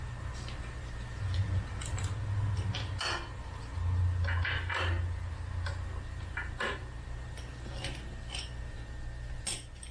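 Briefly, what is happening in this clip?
Hand socket ratchet with a deep-well socket clicking as nuts are tightened on hitch mounting bolts, in irregular runs of clicks.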